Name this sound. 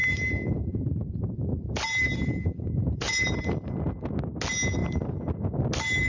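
pistol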